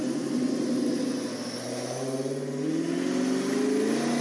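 Fox-body Ford Mustang driving off and accelerating. The engine note is steady at first, then rises in pitch over the last two seconds and is loudest near the end.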